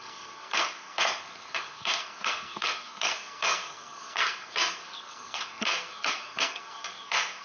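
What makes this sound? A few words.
rubber mallet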